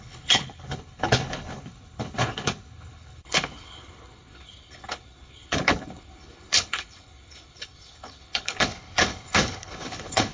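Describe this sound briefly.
Machete blade striking green bamboo.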